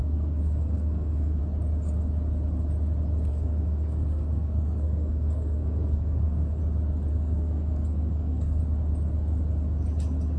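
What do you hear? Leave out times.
A steady low rumble that does not change, with a few faint clicks over it.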